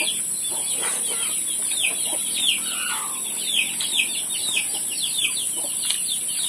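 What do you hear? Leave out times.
Chicks peeping.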